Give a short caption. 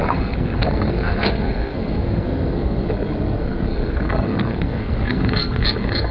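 Steady low rush of harbour water and wind at the waterline.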